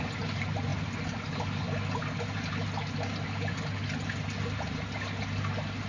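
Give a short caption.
Water trickling and splashing steadily in a plastic crab-fattening tub, over a steady low hum.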